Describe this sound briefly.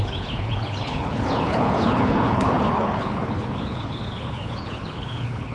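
A vehicle passing.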